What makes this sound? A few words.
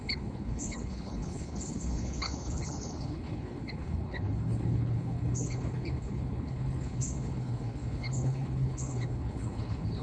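birds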